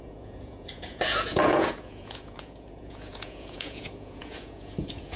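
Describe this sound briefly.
A plastic piping bag being handled and squeezed, with scattered light clicks and knocks on a worktop.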